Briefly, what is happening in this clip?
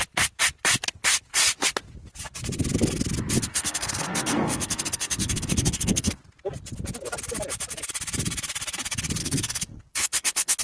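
Stiff polyethylene push broom sweeping sand over concrete block paving, brushing it into the joints between the blocks after pressure washing.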